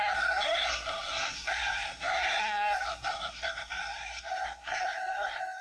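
A small child crying, a string of high, wavering wails that are loudest at the start and fade near the end.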